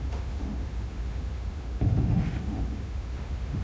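Steady low rumble of meeting-room background noise picked up by the microphones, with a muffled low thump about halfway through.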